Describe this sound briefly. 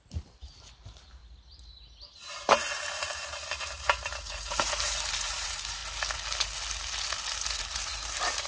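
Slices of Lorne sausage sizzling in hot oil in a frying pan over a wood-fired twig stove.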